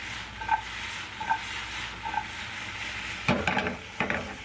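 Green beans sizzling in oil in a nonstick frying pan on a gas burner, a steady frying hiss. Near the end come a quick cluster of sharp clicks and knocks.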